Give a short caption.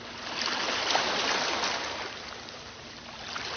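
Small sea waves breaking and washing up a sandy beach.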